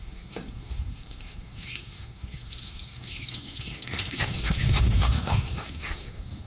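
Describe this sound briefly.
Two cavapoo puppies romping on a lawn: faint dog sounds among short scattered clicks and rustles.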